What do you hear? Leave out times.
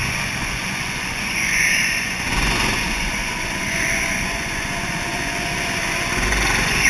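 Go-karts running on an indoor track, the driver's own kart rising in pitch several times as it speeds up out of the corners.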